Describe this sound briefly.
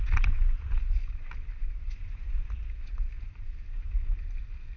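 Mountain bike being ridden on a dirt trail, with a steady low rumble of wind on the microphone.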